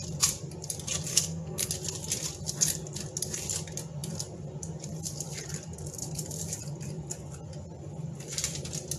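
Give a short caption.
Raw fish fillets being turned over on crinkling aluminium foil with a plastic fork and fingers: irregular small crackles, taps and wet slaps. A steady low hum runs underneath.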